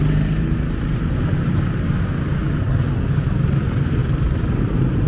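Street traffic with a small motorcycle engine running steadily close by, a low even drone over the general road noise.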